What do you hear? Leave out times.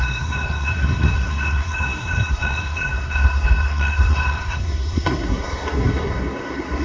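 Railroad crossing bell ringing in a steady, even pulse over a low rumble.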